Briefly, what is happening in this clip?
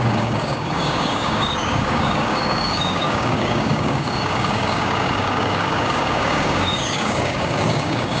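Cummins diesel engine of a WhiteGMC Xpeditor WX-42 roll-off truck running and changing pitch as the Amrep hoist works a roll-off container.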